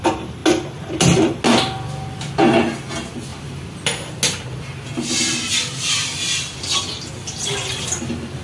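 A metal kadhai is set on a gas stove's grate with several sharp clanks, then water is poured into it from a steel tumbler, splashing for about three seconds.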